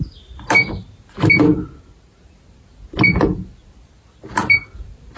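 Electrolux Quickwash commercial washing machine's control panel giving five short beeps, each with a click, as its selector knob is turned and pressed, spaced unevenly about a second apart.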